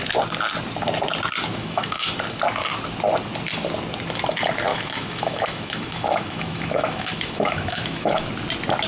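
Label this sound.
drinking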